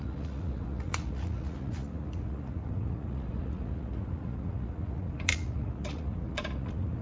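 Scattered light clicks and taps of small tools and parts being handled on a cassette deck under repair, over a steady low hum. The sharpest click comes about two-thirds of the way through.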